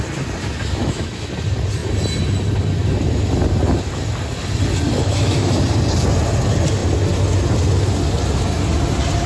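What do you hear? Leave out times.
Freight train cars rolling past at a grade crossing, wheels clacking over the rail joints with some wheel squeal and wind on the microphone.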